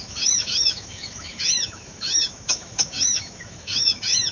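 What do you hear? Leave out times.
Small songbirds chirping.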